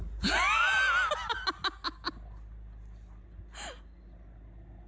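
Squeaky dog toy squeezed in a retriever's jaws: one long wavering squeak about half a second in, then a quick run of five or six short squeaks, and one more short squeak past the middle.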